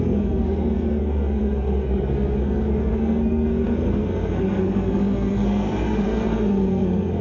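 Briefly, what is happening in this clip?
Race truck engine heard from inside the cockpit, running hard at speed.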